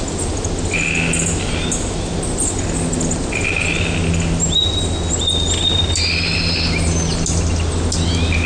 Soundscapes > Nature
Pender island birds in a forest near a dam and lake
Birds recorded in Pender island next to a lake